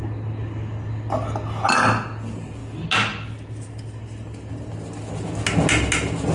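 Stainless-steel flour sieve knocking against a steel bowl as flour is sifted: two sharp metal clanks a little over a second apart, then a quick run of light taps near the end as the sieve is shaken and tapped.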